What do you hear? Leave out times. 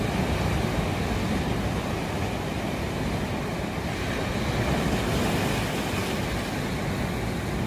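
Sea surf breaking and washing over a rocky shore.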